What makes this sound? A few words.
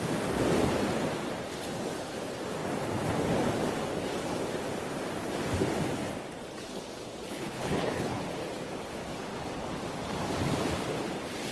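ocean waves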